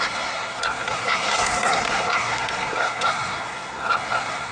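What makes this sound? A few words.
goose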